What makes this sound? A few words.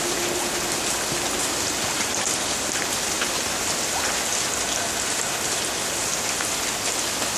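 rain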